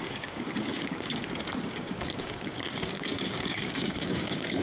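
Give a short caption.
A steady hiss.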